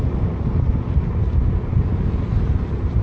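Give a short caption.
Wind buffeting the microphone over a running vehicle engine.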